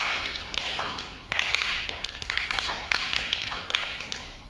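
Rapid runs of taps and clicks from a stage performance, coming in bursts that start sharply about every second and a half and then fade.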